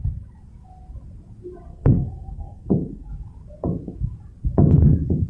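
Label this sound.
knock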